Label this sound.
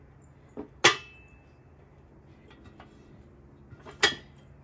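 jack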